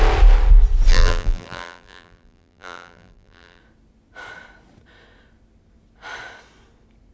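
A loud, deep rumble with a sharp whoosh that cuts off suddenly about a second in. Then a young woman's gasping breaths: a few short ones, three of them louder, spaced about a second and a half apart.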